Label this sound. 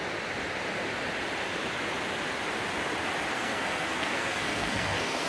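creek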